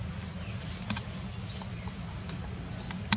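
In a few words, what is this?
animal chirp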